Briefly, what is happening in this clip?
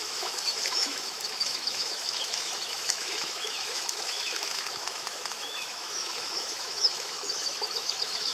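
Shallow stream running over stones, a steady trickling rush, with short high chirps scattered through it.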